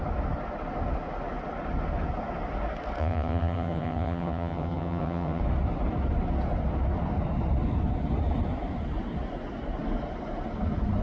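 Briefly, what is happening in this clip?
Class 47 diesel locomotive's Sulzer twelve-cylinder engine running steadily: a low rumble with a steady tone over it.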